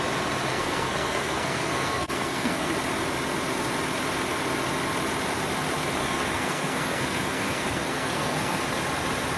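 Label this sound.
fire engine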